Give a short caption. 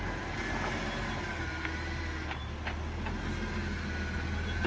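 Jeep Wrangler engine running at low speed as it works up a rocky trail towing a teardrop trailer, a steady low rumble with a few sharp knocks from tyres and rocks.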